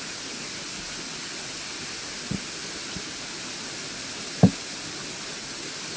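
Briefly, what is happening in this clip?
Steady rushing of the Burgbach waterfall, a tall stream of water falling down a rock face onto boulders. A few short sharp knocks stand out above it.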